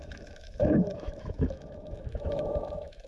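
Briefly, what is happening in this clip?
Water noise picked up by an underwater camera with a swimmer. It starts as a low, steady rumbling wash.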